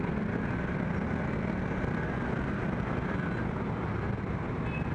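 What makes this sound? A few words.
traffic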